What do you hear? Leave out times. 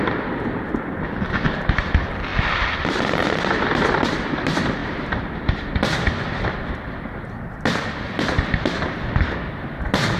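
Fireworks display: a steady run of sharp bangs from aerial shells launching and bursting, over stretches of dense crackling.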